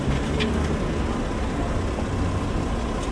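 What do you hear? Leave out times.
City street ambience: a steady low rumble of traffic, with a faint steady high tone and a couple of light clicks.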